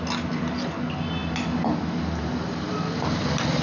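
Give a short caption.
Steel serving spoon clinking and scraping against a steel container and an enamel pot as ground spice masala is scooped onto chopped chillies: scattered light clicks and taps over a steady low hum.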